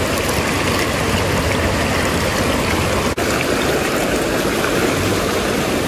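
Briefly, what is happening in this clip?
River water running steadily, an even rushing noise.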